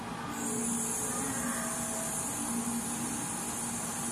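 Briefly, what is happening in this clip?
A 700 series Shinkansen standing at the platform.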